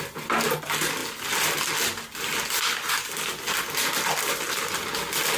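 Plastic mailer bag crinkling and rustling as it is pulled open by hand, with irregular sharp crackles.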